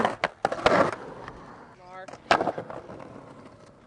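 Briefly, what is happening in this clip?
Skateboard wheels rolling over rough pavement and concrete, rising and fading as riders pass.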